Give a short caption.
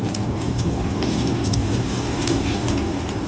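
Pet otter chewing dry kibble: faint, scattered crunching clicks over a steady low room hum.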